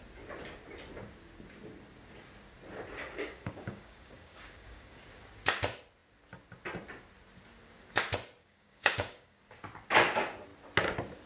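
Pneumatic brad nailer firing nails into a plywood speaker cabinet: about five sharp shots, each with a short puff of air, starting about halfway through. Before them come softer knocks and scrapes as the plywood panels are set in place.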